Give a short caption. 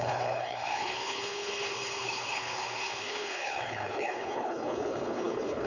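Sliding miter saw (chop saw) crosscutting a board.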